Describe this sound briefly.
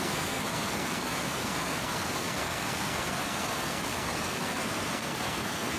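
Glen Ellis Falls' whitewater rushing between boulders, a loud, steady wash of falling water, with the flow swollen by heavy overnight rain.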